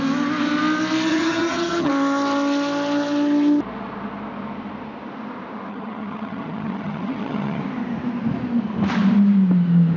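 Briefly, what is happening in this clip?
GT3 race cars at speed one after another, among them a McLaren 720S GT3 and an Audi R8 LMS evo: engine notes rise as they accelerate and drop in steps at each upshift, several times over.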